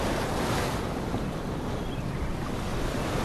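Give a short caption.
Ocean surf washing in a steady, surging hiss.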